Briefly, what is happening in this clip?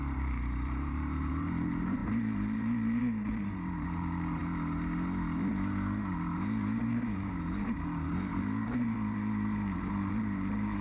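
Enduro dirt bike engine running hard as it is ridden along a woods trail, its pitch rising and falling again and again with throttle and gear changes. It is loud and close, with no pauses.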